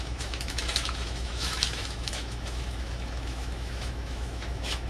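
Small plastic packaging being handled: light crinkling and rustling with a run of soft clicks and crackles, thickest in the first couple of seconds, over a low steady hum.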